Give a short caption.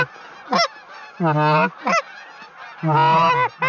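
Canada goose honks and clucks in rapid, loud runs of short calls, with brief pauses between the runs.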